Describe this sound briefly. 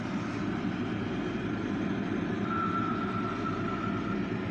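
Steady low drone of a fishing trawler's engine and machinery heard inside the wheelhouse.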